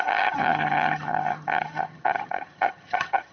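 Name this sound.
crying man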